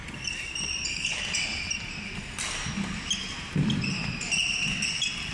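Badminton rally: shoes squeaking in short, repeated chirps on the wooden court floor, and rackets striking the shuttlecock in sharp hits, the loudest about three and a half seconds in.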